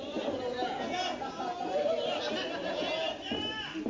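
Several voices talking and calling out over one another: chatter with no single clear speaker.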